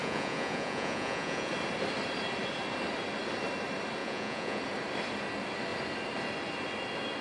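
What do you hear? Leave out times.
Trenitalia E464 electric locomotive at the rear of a regional train rolling in and coming to a stop, with high steady squealing of wheels and brakes over the running noise.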